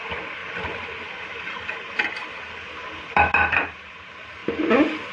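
Minced mutton sizzling as it hits hot oil and masala in a steel pot, with a metal spatula scraping against the pot as it is stirred in. Several louder scrapes stand out, the strongest a little past halfway.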